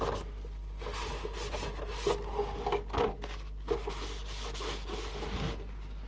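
Paper tissue rubbing in repeated swipes over the metal top cover of a Sony CD player, wiping off smudges. One sharp knock comes about three seconds in.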